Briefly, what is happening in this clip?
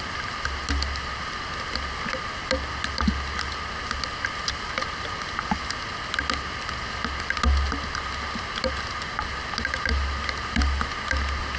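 Raindrops striking the plastic waterproof housing of an action camera.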